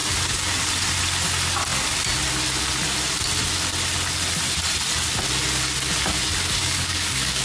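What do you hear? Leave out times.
Tempe and green chillies sizzling steadily in a frying pan in a sweet soy sauce glaze, stirred with chopsticks that now and then click against the pan.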